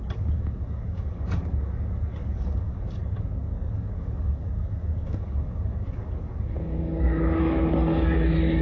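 Low, steady road rumble heard from inside a moving vehicle, with a few faint clicks. About six and a half seconds in, a steady droning hum with a held low tone takes over: ship's machinery on a ferry's vehicle deck.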